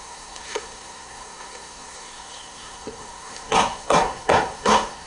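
Four sharp knocks in quick, even succession, about 0.4 seconds apart, each dying away quickly.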